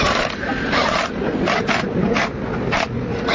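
Impact wrench driving a long extension socket on bolts inside a ZF gearbox housing, fired in about eight short bursts at uneven intervals.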